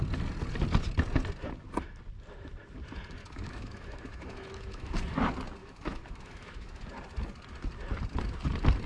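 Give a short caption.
Mountain bike ridden over a rough, technical trail: tyre noise over rocks and roots, with frequent irregular knocks and rattles from the bike.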